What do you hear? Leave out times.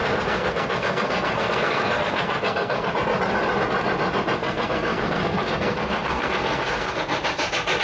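Two narrow-gauge 2-8-2 steam locomotives, K-27 #463 and K-36 #488, working hard together up a 4% grade, their exhaust beats running fast and overlapping.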